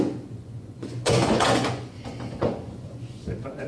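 Objects being handled on a lab bench: a sharp knock, then a loud rustling scrape lasting about half a second, another knock and a few light clicks near the end.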